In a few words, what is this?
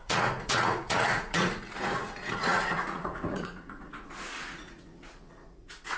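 hammer and chisel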